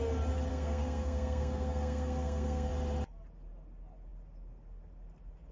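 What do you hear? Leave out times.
Diesel engine of a Caterpillar CS74B vibratory soil compactor running steadily.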